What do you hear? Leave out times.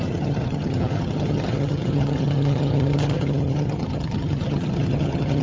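Two Harley-Davidson V-twin bagger drag bikes running loudly on the starting line, blipping their throttles.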